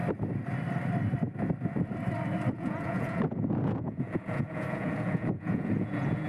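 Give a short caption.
A vehicle running along a road, heard from on board: steady engine and road noise broken by frequent short knocks and rattles.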